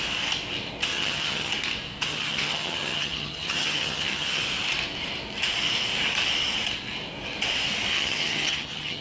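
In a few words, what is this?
spray can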